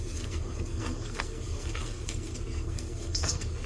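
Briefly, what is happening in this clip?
Hands squeezing and raking through crushed dyed baking-soda blocks, the powder and small lumps crunching and crackling in irregular small clicks.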